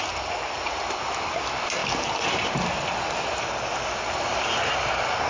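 Garden hose spray nozzle sending a steady shower of water onto soil and plants, a continuous even hiss with a few short clicks and splashes.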